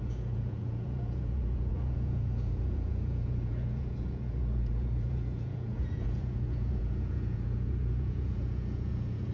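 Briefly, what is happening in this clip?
Steady low hum and rumble inside a JNR-era 455/413 series electric train car, with a few faint clicks.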